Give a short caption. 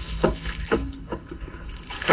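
Metal fork and spoon tossing spaghetti in a frying pan.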